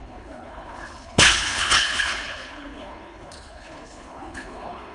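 A loaded barbell with bumper plates is dropped onto a rubber gym floor about a second in. It makes one loud thud, followed by a brief metallic rattle as it rings out.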